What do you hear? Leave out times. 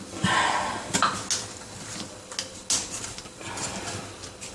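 Handling noise of a plastic churro press and a steel pot as dough is packed into the press and its screw plunger is fitted.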